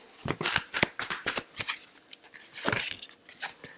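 Hands shuffling a deck of tarot/oracle cards: a run of quick, irregular card flicks and slides.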